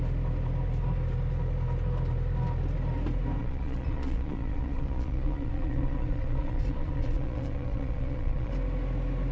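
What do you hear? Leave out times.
Farm tractor engine running steadily at working speed, heard from inside the cab.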